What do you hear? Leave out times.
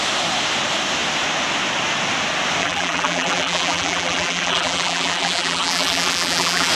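Rushing whitewater at Huka Falls on the Waikato River: a loud, steady roar of churning water.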